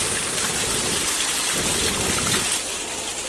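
Wood cooking fire being blown on by mouth: a steady breathy hiss with rumbling puffs of breath. It quiets somewhat after about three seconds.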